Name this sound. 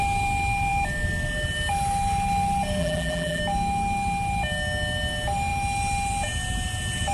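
level crossing alarm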